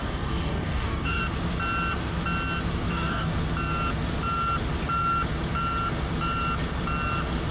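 A heavy vehicle's backup alarm beeping steadily, about two beeps a second, starting about a second in. It is heard from inside a truck cab over a steady low engine rumble.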